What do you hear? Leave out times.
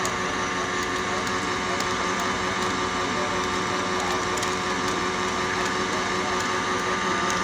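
Electric screw oil press running steadily while pressing flaxseed: a constant machine hum with a few held tones.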